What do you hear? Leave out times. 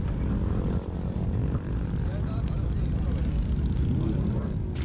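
Strong wind buffeting the camera's microphone, a loud, steady low rumble.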